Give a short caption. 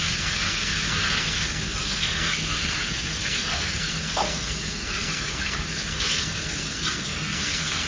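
Shower running: a steady hiss of water spraying onto a person and the tiled floor.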